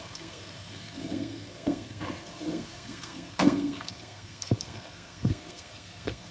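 Cauliflower pieces deep-frying in oil with a faint sizzle, while a perforated metal skimmer ladle turns them, clicking and scraping against the metal kadai. The sharpest knock comes about three and a half seconds in, and a few lighter ones follow.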